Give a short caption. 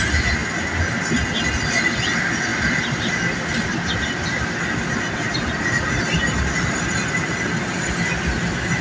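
Steady city street traffic noise with a low rumble.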